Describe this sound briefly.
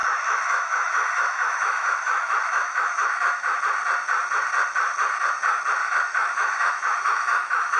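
Hornby OO gauge model train wagons rolling on the track, heard close up.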